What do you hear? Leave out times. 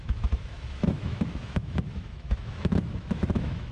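Aerial firework shells bursting one after another in a dense, unbroken barrage.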